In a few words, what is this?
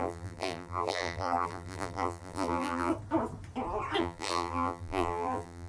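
dog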